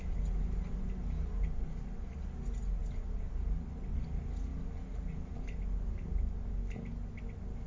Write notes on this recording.
Bicycling with my son. Stopped for coffe at local stadium. I saw three flagpoles nearby, went to checl for sound:) A pair of little holes in the pole - just right place to put my micro Uši mics...